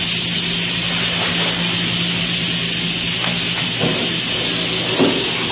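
Steady loud hissing from a pot cooking on a lit gas burner, with a low hum under it. A few faint plastic rustles and clicks come as the new air fryer is unwrapped, about two-thirds of the way through.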